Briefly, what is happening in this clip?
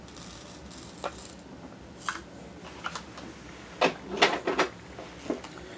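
Diamond painting drill pen tapping resin drills onto the sticky canvas and picking them up from the tray: light, sharp clicks and taps, a few single ones.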